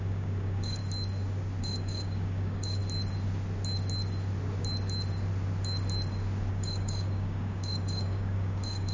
Alarma Reloj Casio
Alarm on a Casio Watch
Joaco CSP
Alarm, Reloj, Watch, Alarma, Casio